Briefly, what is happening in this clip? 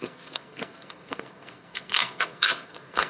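Close-up chewing of a mouthful of spicy seafood salad with raw vegetables.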